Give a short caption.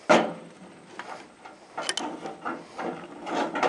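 Irregular metal clinks, scrapes and knocks from a wrench and the parts of a tractor hydraulic lift unit being worked on: a wrench on the nut at the bottom of the draft control spring rod, and the cast unit being shifted.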